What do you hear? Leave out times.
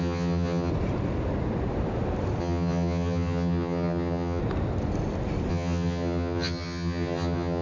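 Steady wind buffeting the microphone over the rush of choppy river water.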